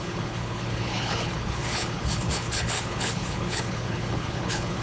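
Black felt-tip marker scratching across brown paper in short strokes, several quick ones close together about one and a half to three seconds in, over a low steady hum.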